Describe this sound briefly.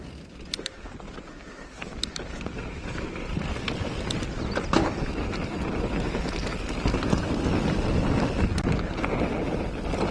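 Mountain bike, a 2016 YT Capra AL 1, ridden on a dirt trail: tyres rolling over the ground with rattling and clicking from the bike, and wind buffeting the microphone.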